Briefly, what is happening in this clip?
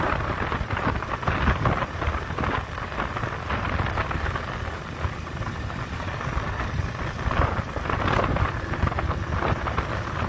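A motorcycle running along a road, its engine mixed with steady wind rush on the phone's microphone.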